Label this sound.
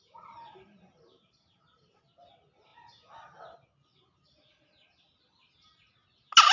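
junglefowl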